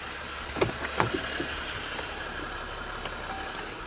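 Steady running noise of a motor vehicle that slowly fades, with two sharp clicks about a second in.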